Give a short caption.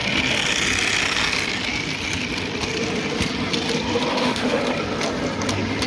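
OO gauge model tank locomotive and its goods wagons running along the track: a steady motor hum that grows louder as the train approaches.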